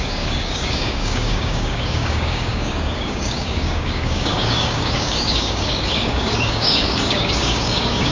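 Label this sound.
bird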